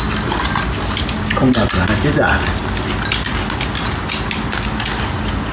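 Chopsticks and tableware clinking irregularly against plates, bowls and foam takeout boxes during a meal, a scatter of small clicks with the loudest about one and a half seconds in.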